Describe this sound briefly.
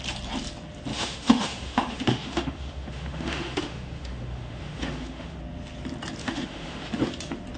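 Bubble wrap and plastic packing being pulled off and handled around a printer: irregular crinkling and crackling with a few sharp knocks.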